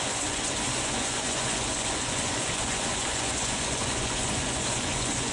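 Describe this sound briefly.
Steady rain from a passing storm front falling on lawns, shrubs and roofs: an even hiss with no thunder in it.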